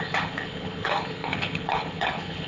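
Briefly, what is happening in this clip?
A spoon clinking and scraping against a container as ginger-garlic paste is measured out.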